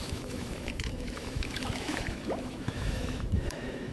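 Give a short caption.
Lake water splashing and sloshing at a rocky shoreline.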